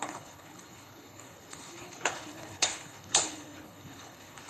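Steel spoon stirring and scraping thick mashed potato filling in a hot pan, over a faint sizzle. The spoon knocks sharply against the pan three times a little past halfway.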